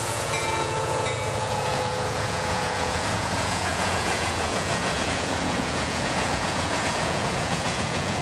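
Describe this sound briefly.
Union Pacific freight train led by an EMD SD90/43MAC locomotive.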